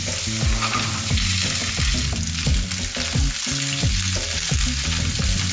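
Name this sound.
frying food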